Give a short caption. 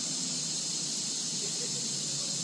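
Steady high-pitched hiss with no distinct events.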